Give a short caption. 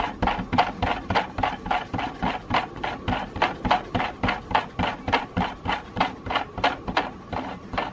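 Tyco US 1 operating log-loading bulldozer's drive mechanism running.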